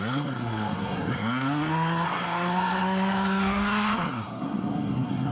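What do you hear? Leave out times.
Hot-rod pickup's engine blipped through its open exhaust.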